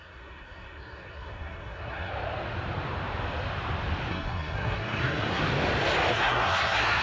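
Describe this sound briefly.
Boeing 737-800 landing.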